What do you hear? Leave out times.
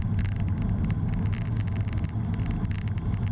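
Loud, steady wind rush buffeting the microphone, with tyre rumble on asphalt, from a road bike descending at about 60 to 70 km/h.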